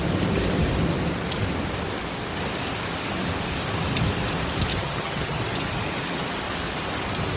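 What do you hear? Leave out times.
Heavy rain falling steadily.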